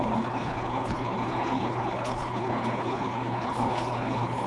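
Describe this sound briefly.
Steady hum of kitchen machinery.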